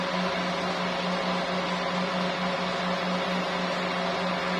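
Steady mechanical hum: a low droning tone that pulses several times a second over an even fan-like hiss, as from running equipment or ventilation.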